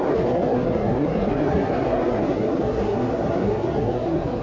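Steady, dull rush of strong wind and breaking sea surf, with no distinct events.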